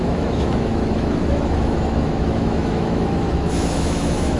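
Subway train standing in the station with its doors open, its equipment humming steadily. A high hiss comes in late in the stretch.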